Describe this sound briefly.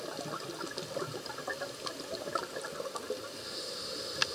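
Scuba diver breathing through a regulator underwater. Each breath is a short hiss on the inhale.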